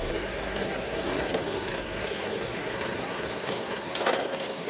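Two Beyblade Burst tops spinning in a plastic stadium, a steady rattling whir as they grind and skitter over the floor. There is a sharp clack about four seconds in as they strike each other.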